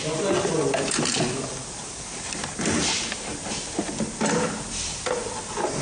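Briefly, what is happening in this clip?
Short, irregular scraping and clattering noises of hand work in a car's engine bay, about half a dozen of them, as parts and tools are handled and moved.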